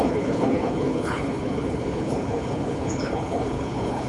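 Inside an MRT Purple Line metro train on its elevated track: the steady running rumble of the car and its wheels on the rails, getting gradually quieter.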